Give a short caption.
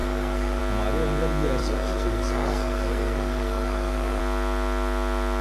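Steady electrical mains hum from the sound system: a constant low buzz with many evenly spaced overtones. A faint voice murmurs briefly a couple of times over it.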